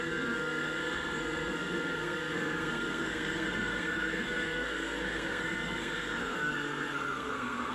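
Electric stand mixer's motor running steadily with a high whine, then slowing with a falling pitch near the end as it is turned down.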